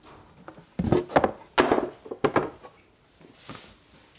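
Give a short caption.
A cloth-covered book case being opened and its bound volumes slid out and handled on a wooden bench: rubbing, scraping and knocks.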